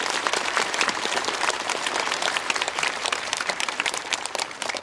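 Large crowd applauding: dense clapping from many hands that thins out and dies away near the end.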